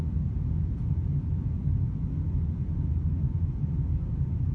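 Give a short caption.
Airliner cabin noise during the descent: a steady low rumble of the jet engines and rushing air, heard inside the passenger cabin, with a faint steady whine over it.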